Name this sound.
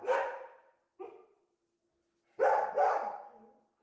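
dog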